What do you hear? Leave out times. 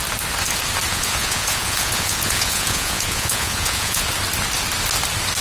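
Steady rain falling.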